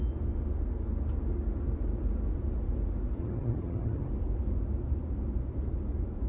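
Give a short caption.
Steady in-cabin noise of a Daihatsu Gran Max van cruising on a highway: a low rumble of engine and tyre/road noise with no change in pace.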